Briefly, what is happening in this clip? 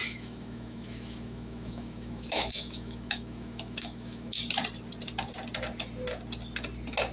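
Scattered light clicks and taps of a screwdriver and copper wire on a light switch's brass terminal screw as the wire loop is fitted and tightened.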